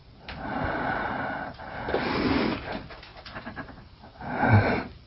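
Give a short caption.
A person breathing heavily close to the microphone: three long breaths, with a few faint clicks in between.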